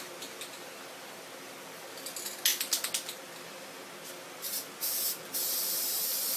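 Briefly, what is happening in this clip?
Aerosol spray-paint can spraying in quick short puffs, two rapid clusters of them.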